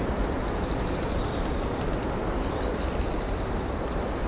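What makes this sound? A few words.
songbird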